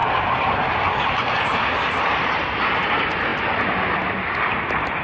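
Steady, loud roar of a low-flying Su-25 attack jet's twin turbojet engines, cutting in abruptly, with a single sharp crack near the end.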